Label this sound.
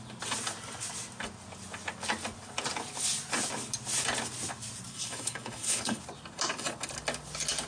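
metal tools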